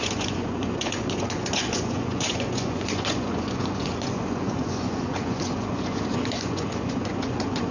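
Packaging of an instant coffee product being handled, crinkling as it goes: a stream of small irregular crackles over steady room noise.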